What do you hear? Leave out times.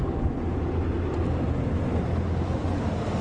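A 2014 Ram 2500's 6.4-litre Hemi V8 being started.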